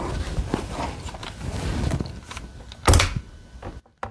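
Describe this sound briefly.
Small clicks and rustles of a metal door latch and its screws being handled and pressed into the edge of a wooden door.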